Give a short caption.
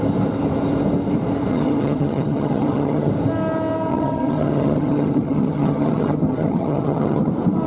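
Passenger train running at about 85–90 km/h, heard from on board: a steady rumble of wheels on rail.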